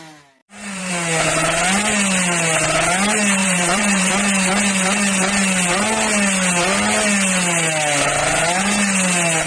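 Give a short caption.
Two-stroke underbone motorcycle engines with ABRT20 racing expansion-chamber exhausts, revved hard over and over while standing still, the pitch rising and falling with each quick throttle blip.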